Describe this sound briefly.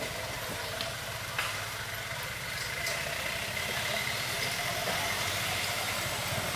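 Old truck's engine running as it drives along a dirt track.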